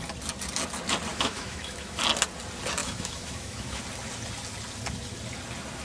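Steady rumble of wind and water on a sailboat under way, with a few brief scrapes and clicks over it.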